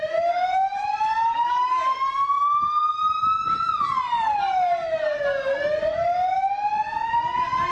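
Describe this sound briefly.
Emergency-vehicle siren in a slow wail.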